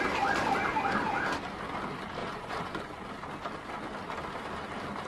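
Emergency vehicle siren in a fast yelp, a tone rising and falling rapidly, cutting off about one and a half seconds in. Under it runs a steady hiss of rain and city traffic.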